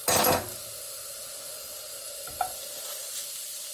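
Butter sizzling faintly in a hot frying pan while biscuit pieces toast in it, broken by a short loud noise about a third of a second in and a smaller click past halfway.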